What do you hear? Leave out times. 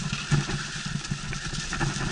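Mountain bike rolling over a gravel track.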